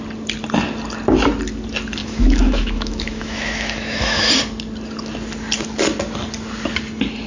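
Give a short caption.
Close-miked eating sounds: fingers mixing wet rice and kadhi (yogurt curry) on the plates and mouths chewing, in many short, irregular wet clicks and smacks. A steady low hum runs underneath.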